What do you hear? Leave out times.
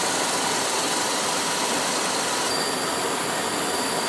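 Steady engine-like hum and hiss with a faint whine in it, its tone changing abruptly several times.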